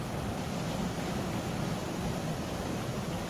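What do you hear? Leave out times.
Fast brown floodwater rushing and churning.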